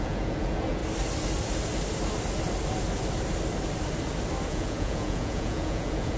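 Stationary diesel locomotives, an N-class main-line unit and a Y-class shunter, idling with a steady engine rumble and hum. A loud high hiss, like escaping air or steam, drops out briefly and comes back about a second in.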